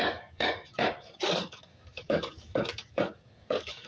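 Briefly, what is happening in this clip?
Hammer striking a concrete hollow block, chipping pieces off it.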